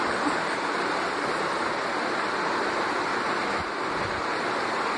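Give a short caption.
Steady rushing noise with no clear pitch, holding level throughout.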